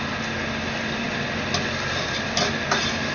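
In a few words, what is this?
stir-frying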